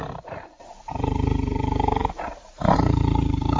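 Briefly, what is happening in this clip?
A tiger roaring and growling in a series of about half a dozen calls with short gaps between them. Some calls cut off abruptly where the recorded clips are edited together.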